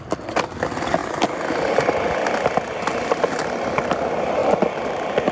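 Skateboard wheels rolling on smooth concrete: a steady rolling rumble that builds up over the first second and then holds, with scattered sharp clicks.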